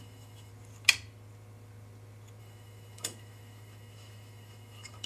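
Small sharp clicks as a resistor lead and parts are handled on a multimeter's circuit board: one about a second in and a softer one about two seconds later, with a few faint ticks near the end, over a faint steady low hum.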